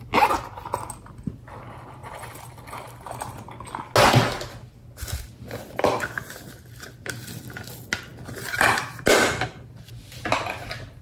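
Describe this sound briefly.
Hard plastic cases handled and opened by hand: irregular clicks, snaps and taps of plastic, with short rustling pours of glitter and sequins into a glass bowl.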